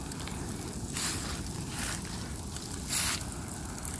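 Open fire burning through the wooden frame of a reclining loveseat: a steady low rumble with scattered small crackles, and two brief bursts of hiss, about a second in and just after three seconds.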